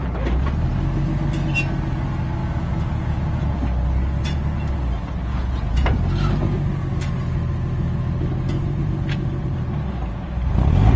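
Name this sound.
jeep engine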